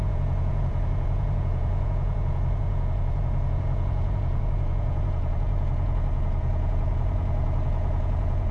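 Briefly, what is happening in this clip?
Single-engine light aircraft's piston engine idling steadily, heard from inside the cockpit.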